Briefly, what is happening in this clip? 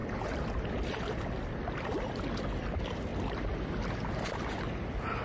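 Feet wading through shallow seawater, the water splashing softly, with a steady buffeting of wind on the microphone.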